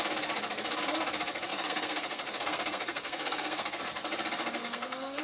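A steady, rapid mechanical rattle, like a small motor-driven machine running, that stops near the end.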